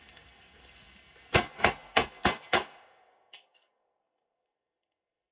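Five quick 9mm pistol shots in a rapid string, about three a second, each with a short ring after it. Two faint clicks follow.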